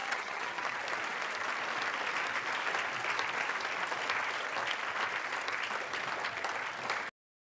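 Audience applauding and cheering, a dense wash of clapping that cuts off abruptly near the end.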